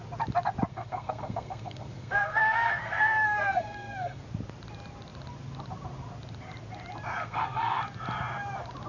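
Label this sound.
rooster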